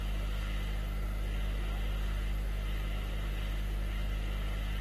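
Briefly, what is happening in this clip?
Steady low electrical hum.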